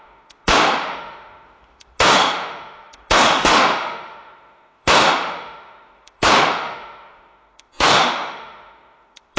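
Glock 19 Gen 5 9mm pistol firing nine shots at a slow, steady pace, about one every second and a half, with a quick pair in the middle. Each shot is a sharp crack with a long fading echo.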